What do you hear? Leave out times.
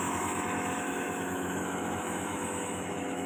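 Backpack motorized seed blower's small two-stroke engine running steadily at high speed, blowing rice seed out over a flooded paddy.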